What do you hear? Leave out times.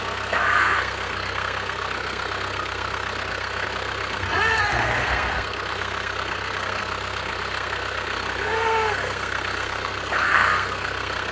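Mini tractor's small engine running steadily at idle.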